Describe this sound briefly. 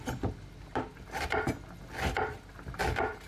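Knocks and scrapes of a wooden spatula stirring vegetables in a coated saucepan.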